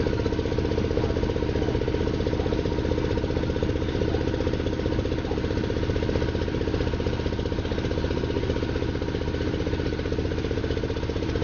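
Small boat's engine running steadily with a fast, even chugging beat, heard from on board as the boat moves through floodwater.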